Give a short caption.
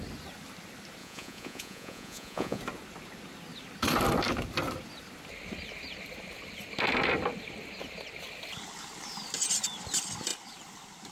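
Bamboo poles knocking and clattering as they are handled and laid on a platform of bamboo poles.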